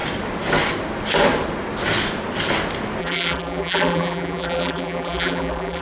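Wooden spatula stirring and scraping a crumbly mawa and sugar mixture in a non-stick frying pan, a soft stroke about every half second, with two sharper knocks, about a second in and about four seconds in.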